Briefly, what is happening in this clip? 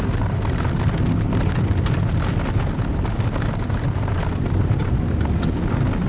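Inside the cabin of a car with a VW 1.9 turbodiesel, driving on gravel: a steady engine drone and tyre rumble, with scattered ticks of gravel against the underside.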